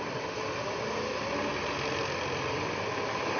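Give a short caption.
Diesel engine of heavy earthmoving machinery running steadily.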